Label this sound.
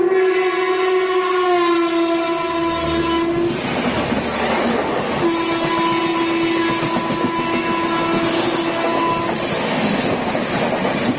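train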